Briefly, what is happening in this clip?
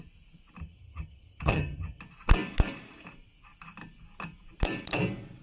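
A screwdriver is shorted across the starter terminals of a Trabant two-cylinder two-stroke engine, sparking. It makes a string of sharp electrical snaps and clicks, about seven in all, with the first one a little longer. There is no steady cranking sound: the starter does not turn the engine over, which the mechanic takes for a seized engine.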